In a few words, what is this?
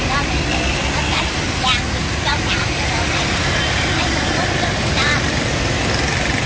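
road traffic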